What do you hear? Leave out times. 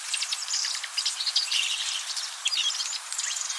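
Small songbirds chirping and calling, many short high notes overlapping.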